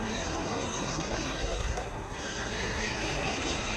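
Wind buffeting the microphone over the wash of shallow surf water, with a brief low rumble of wind just before the middle. A faint high whine wavers up and down through it.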